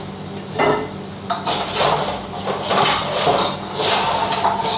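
Kitchenware clatter: a utensil knocking and clinking against a stainless steel bowl and a china plate, about half a dozen separate knocks spread over a few seconds.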